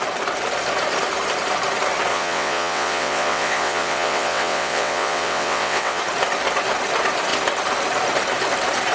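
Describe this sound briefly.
Electric coil-winding machine running steadily, its motor and drive whirring as it winds fine number 40 copper magnet wire onto a transformer bobbin.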